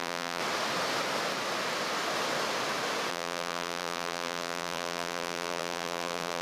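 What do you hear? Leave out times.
Water pouring over a stepped river weir: a steady, loud rush of churning white water.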